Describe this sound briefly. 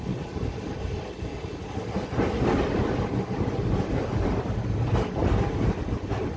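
TECO Line streetcar running along its track, heard from inside the car: a steady rumble of steel wheels on the rails.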